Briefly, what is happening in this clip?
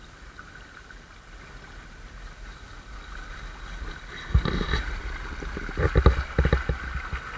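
Shallow creek water running and splashing around an RC crawler truck driving through it.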